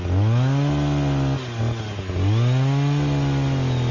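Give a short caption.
Two-stroke chainsaw with a freshly sharpened chain cutting into juniper.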